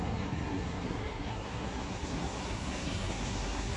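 Steady low rumble of urban vehicle noise, with no single event standing out; the deep rumble grows a little stronger near the end.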